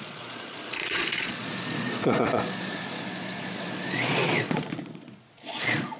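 Four small brushless motors of a quadcopter, Turnigy 1300 motors on Turnigy Plush 10 A speed controllers, spinning up on the bench without propellers: a quiet whine that climbs in pitch and then dies away near the end. A few quick, loud knocks come about two seconds in.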